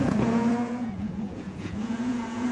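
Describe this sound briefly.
S2000 rally cars' two-litre four-cylinder engines at full stage pace, the revs climbing through the gears and dropping sharply on each shift or lift, several times over.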